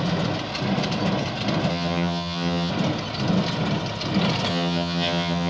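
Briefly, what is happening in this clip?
T-40 tractor's diesel engine running steadily under load while driving a John Deere 342 small square baler, whose plunger packs the hay with an even, repeating knock.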